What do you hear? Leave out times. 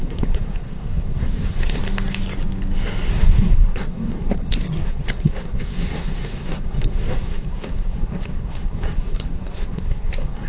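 Close-miked eating sounds: biting, chewing and repeated crunches of food in the mouth.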